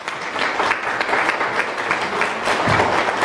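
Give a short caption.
Audience applauding.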